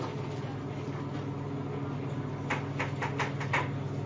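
Electric sugarcane juice machine running with a steady low hum as a cane stalk is fed through its crushing rollers. About three seconds in comes a quick run of sharp cracks as the cane is crushed.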